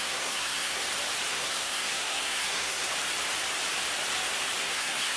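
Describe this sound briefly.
Waterfall cascade: water pouring over stepped rock terraces into a pool, a steady rushing hiss without breaks.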